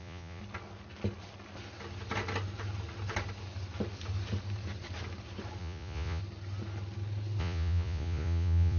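A spoon stirring rice flour into boiling water in a pan, with scattered clicks and knocks of spoon on pan, over a steady low hum. The hum grows louder in the last couple of seconds.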